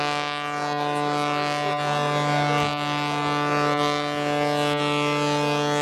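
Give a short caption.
Steady drone of a red aerobatic biplane's piston engine and propeller in flight, held at one even pitch.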